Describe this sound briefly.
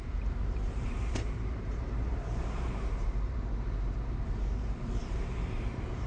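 Steady low rumble of a car being driven through city traffic, engine and tyre noise.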